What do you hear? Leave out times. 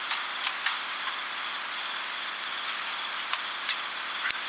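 Night outdoor ambience: a steady high chorus of insects.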